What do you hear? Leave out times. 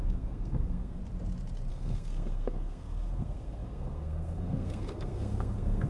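In-cabin drone of a Range Rover's 3.0 TDV6 turbodiesel and its tyres on a wet road, steady and low.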